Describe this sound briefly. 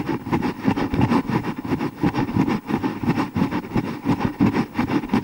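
Continuous rumbling noise from a YI 4K+ action camera's own microphone carried on a run, the mic jostled and buffeted with every stride, flickering rapidly in loudness.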